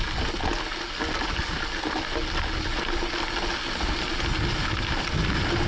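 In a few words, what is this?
wind noise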